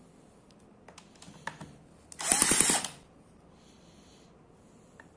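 Cordless drill spinning up against the flywheel of an Eachine EM3 miniature four-stroke engine to crank it: one loud burst of about half a second with a rising whine. A few light clicks come just before it.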